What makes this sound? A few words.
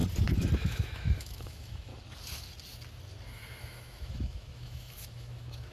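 footsteps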